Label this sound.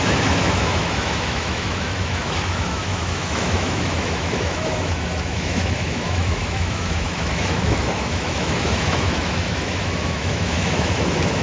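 waves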